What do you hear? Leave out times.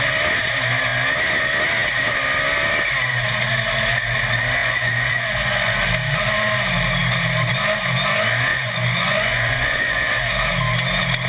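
Autocross race car's engine under hard load on a dirt track, its pitch repeatedly climbing and dropping back as the driver accelerates, shifts and lifts, over a steady rush of wind on the bonnet-mounted camera.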